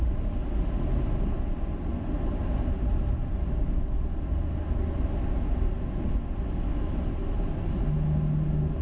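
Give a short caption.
Cabin noise of a 2007 Dodge Charger driving at highway speed: a steady low rumble of engine and tyres on the road.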